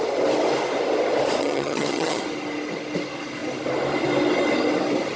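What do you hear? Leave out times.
KA Bengawan passenger train running on the rails: a steady rolling rumble with a hum underneath, and wheels clacking sharply over rail joints and turnouts several times.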